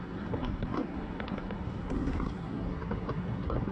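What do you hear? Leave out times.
Honey bee swarm buzzing: a steady hum of many flying bees, dotted with many short, sharp ticks.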